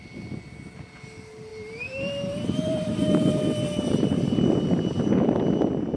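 Radio-controlled A-4 Skyhawk model jet in flight, its engine giving a steady high whine that rises in pitch about one and a half seconds in as the throttle comes up. A loud rushing sound follows as the jet flies closer.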